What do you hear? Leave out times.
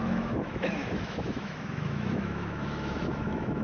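A motorboat under way: its engine gives a steady drone, with water rushing past the hull and wind buffeting the microphone.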